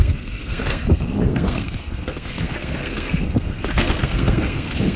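Wind buffeting a chest-mounted action-camera microphone as a mountain bike runs down a dirt forest trail, with tyre noise on the loose dirt and a few short clacks from the bike.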